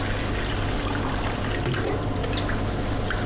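Water poured from a clear plastic container onto rice in a stainless steel hotel pan, a steady pour, with drips and light knocks in the second half.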